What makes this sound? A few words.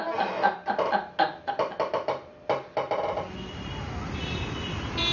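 laughter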